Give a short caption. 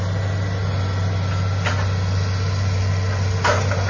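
Hitachi hydraulic excavator's diesel engine running steadily as the machine works.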